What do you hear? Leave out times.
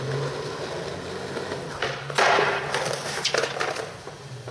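Skateboard on smooth concrete: wheels rolling, tail pops and sharp wooden clacks of the deck.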